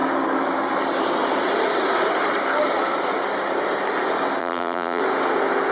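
A motor engine running with a steady drone.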